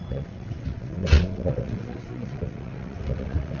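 Inside a running Tama Toshi Monorail car: a steady low running hum, with one sharp, loud knock about a second in and low murmuring voices.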